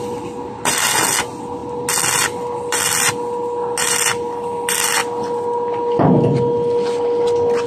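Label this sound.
file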